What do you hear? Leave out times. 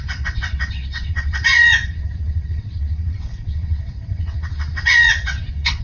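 A chicken calling again and again.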